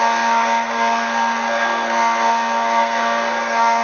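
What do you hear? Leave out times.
Milling machine running a 6 mm carbide end mill that is cutting a slot into a metal block: a steady machine whine made of several tones over a rough cutting noise.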